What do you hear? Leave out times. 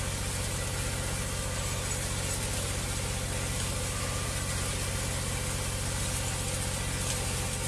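Zetor 5011 tractor's three-cylinder diesel engine running under load while pulling a two-furrow plow, heard from inside the cab.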